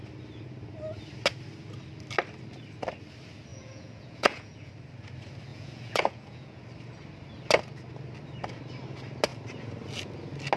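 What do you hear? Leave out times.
A billhook machete, forged from a chainsaw guide bar, chopping into a green coconut's husk.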